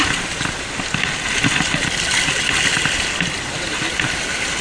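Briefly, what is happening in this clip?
Water washing and sloshing at a rocky shore, a steady rushing noise, with scattered sharp clicks and knocks through it.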